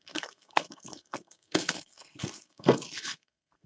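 Packaging of a small cardboard collectible box being torn open by hand: a string of short crinkling, tearing rustles, the longest near the end.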